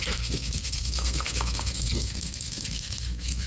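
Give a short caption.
Fingers rubbing back and forth across an index card laid on a sheet of polymer clay, burnishing gritty powder into the clay: a faint, rapid, scratchy rubbing.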